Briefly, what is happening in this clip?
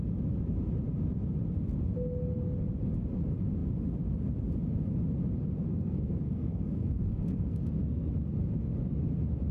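Airbus A319's two IAE V2524-A5 turbofan engines at takeoff thrust, heard inside the cabin as a loud, steady rush through the takeoff roll, liftoff and initial climb.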